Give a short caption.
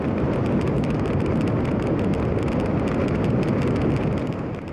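Wind buffeting the microphone of a wrist-mounted camera during a tandem parachute descent.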